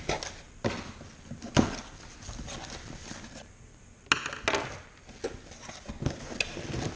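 Cardboard shipping box being opened and handled on a table: a string of knocks and thumps, the loudest about two seconds in, and a short scraping rustle of the flaps a little past halfway.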